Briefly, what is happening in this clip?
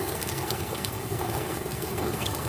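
Hand-turned stone quern grinding dried corn: the upper millstone is rotated by its wooden handle on the lower stone, making a steady, gritty grinding of kernels being milled between stone.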